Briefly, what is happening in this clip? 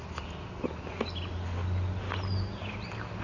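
A person chewing raw apple slices close to the microphone: a low chewing rumble that comes and goes.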